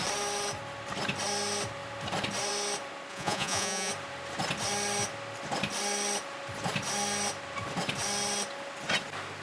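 Hydraulic press brake bump-forming a mild steel cone blank: a quick run of short strokes, about one a second. Each stroke brings a brief humming whine, with sharp clicks between strokes.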